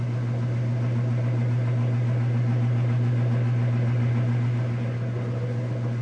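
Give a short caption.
KitchenAid Superba KAWS850LT1 direct-drive top-load washer agitating a full load: a steady motor hum.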